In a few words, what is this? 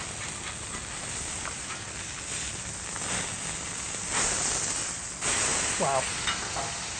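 sizzling burger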